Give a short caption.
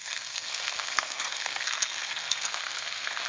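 Green chillies and curry leaves sizzling in hot coconut oil in a cast-iron cheenachatti (Kerala iron wok) as they are stirred with a spatula. After a brief silence come two sharp clicks.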